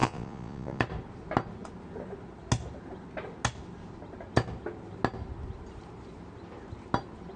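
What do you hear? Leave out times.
Heavy butcher's cleaver chopping goat meat on a round wooden log chopping block: about a dozen sharp chops at uneven intervals.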